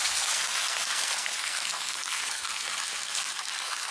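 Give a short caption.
Shallow water rippling and trickling over stones in a river running nearly dry.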